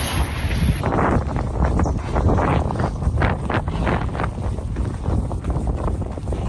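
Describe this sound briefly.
Wind buffeting a handheld phone's microphone while running.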